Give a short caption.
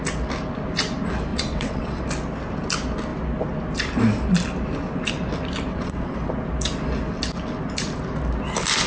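A person eating close to the microphone: irregular crunchy bites, chewing and mouth clicks.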